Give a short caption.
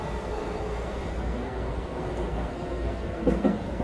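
Cabin sound of an E217 series electric train slowing into a station: the traction motors' whine falls slowly in pitch under braking over a steady rumble of wheels on rail.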